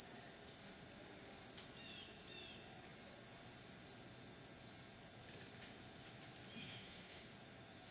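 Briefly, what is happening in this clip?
Late-summer insect chorus: a steady high-pitched trill.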